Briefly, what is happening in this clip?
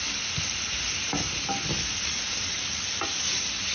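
Sliced onions, red peppers and garlic sizzling as they fry in a pot.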